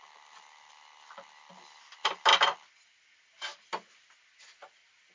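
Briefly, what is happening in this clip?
Workshop handling sounds.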